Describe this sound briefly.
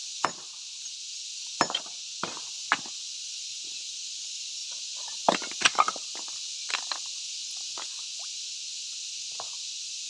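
Sharp clinks and knocks of hard stone.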